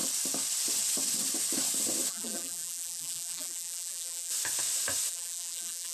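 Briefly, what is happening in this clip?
Shallots, garlic, green chillies and freshly added tomato pieces sizzling in hot oil in a wide kadai, stirred with a metal ladle that scrapes and knocks against the pan.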